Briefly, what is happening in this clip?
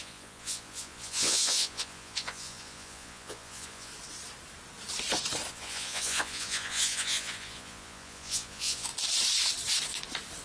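Paper being folded, creased and rubbed flat by hand on a cutting mat.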